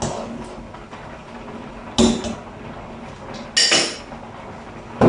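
Dishes and utensils clattering on a kitchen counter: four separate knocks and clinks, the loudest about two and five seconds in.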